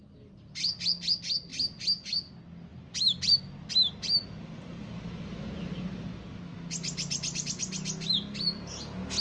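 Caged green songbird chirping in sharp, high notes: a quick run of about seven chirps about half a second in, three down-slurred notes a little later, then a fast string of chirps over the last three seconds.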